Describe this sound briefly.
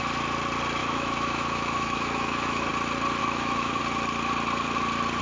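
Walk-behind tiller's small air-cooled petrol engine running steadily under load as its tines churn the soil.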